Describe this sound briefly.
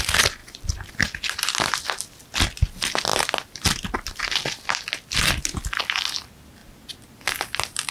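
Dried plaster clay cracking and crumbling as hands squeeze and tear it apart: irregular bursts of crisp crackling and crunching, with short quiet pauses between handfuls.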